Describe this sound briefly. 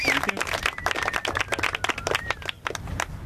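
A small audience clapping.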